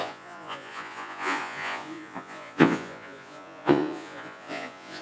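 Handling noise from opening a trading card box and pulling out a cased card: cardboard and plastic rustling and scraping, with two sharp clicks about a second apart in the second half.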